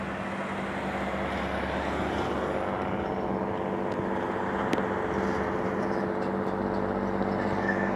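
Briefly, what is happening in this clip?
Highway traffic with a heavy truck approaching.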